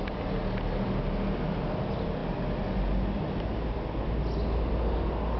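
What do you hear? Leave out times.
Steady city street noise: a continuous low traffic rumble with no distinct events.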